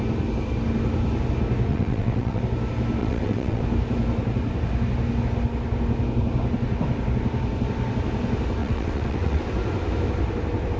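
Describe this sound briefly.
Seibu 2000 series electric commuter train running between stations, heard from inside the car: a steady rumble of wheels and traction motors, with faint whining tones that drift slowly in pitch.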